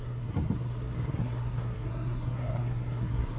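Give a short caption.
A steady low mechanical hum.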